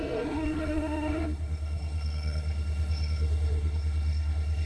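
A WDP-4B diesel locomotive's horn sounds a chord of several steady tones and cuts off about one and a half seconds in. Under it and after it, the locomotive's diesel engine runs with a steady, rapid low throb.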